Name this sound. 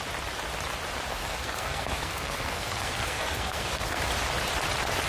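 rain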